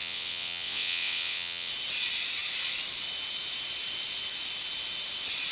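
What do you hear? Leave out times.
Jobsite table saw running with a high whine and hiss. Its pitch sags briefly and recovers again and again as the blade takes load from slats being ripped.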